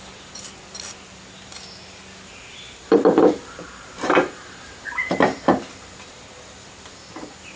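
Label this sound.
clay pots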